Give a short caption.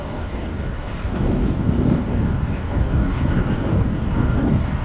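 Steam locomotive 34067 Tangmere, a three-cylinder Bulleid Battle of Britain class Pacific, working hard with a train.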